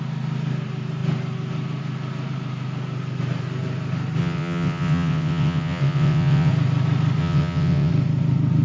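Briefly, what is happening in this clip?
Modified Toyota Camry race car's engine idling steadily, loud and low-pitched.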